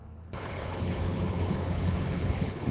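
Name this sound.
combine harvester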